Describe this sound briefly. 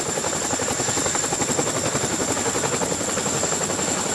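CH-47 Chinook tandem-rotor helicopter hovering low overhead.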